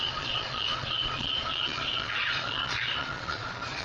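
Wildlife chirping from a nature documentary soundtrack played back through a speaker: short calls repeating about four times a second, then a few harsher, rasping calls near the end.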